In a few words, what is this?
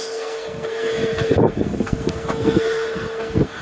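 wind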